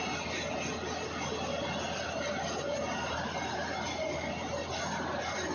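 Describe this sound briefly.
Kubota PRO-888-GM half-feed combine harvester running steadily as it cuts standing rice: diesel engine hum with a steady high whine from the machinery.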